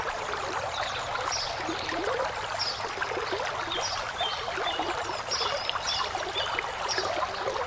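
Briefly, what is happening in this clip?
Water trickling and splashing steadily over rocks in a small landscaped stream, with short high chirps scattered throughout.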